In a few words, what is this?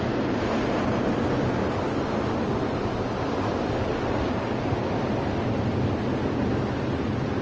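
ocean waves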